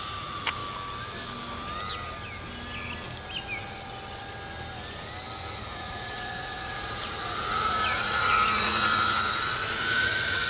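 Small electric RC plane's 1300 kV brushless motor and propeller whining in flight, the pitch wandering with throttle and rising and growing louder about seven and a half seconds in. A single sharp click about half a second in.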